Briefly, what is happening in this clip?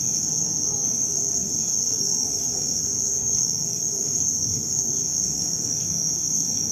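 Steady chorus of crickets: one continuous high-pitched trill that holds at an even level.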